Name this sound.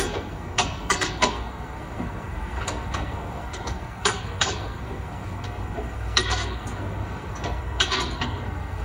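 wrench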